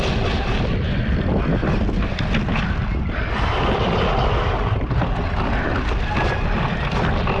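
Wind buffeting a GoPro's microphone while riding a cyclocross bike, with many small knocks and rattles from the bike over rough ground.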